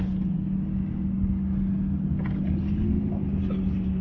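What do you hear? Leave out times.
Motorboat engine running with a steady drone.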